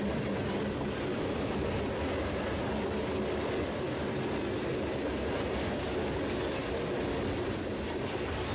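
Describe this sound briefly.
Freight cars of a mixed manifest train rolling past close by: covered hoppers, tank cars and loaded lumber flatcars, their steel wheels running steadily over the rails.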